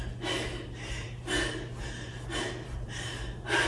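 A woman breathing hard in short, even puffs, about two a second, in time with her bicycle crunches, over a faint steady low hum.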